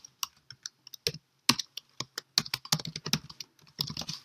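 Typing on a computer keyboard: irregular runs of faint key clicks with short pauses between them.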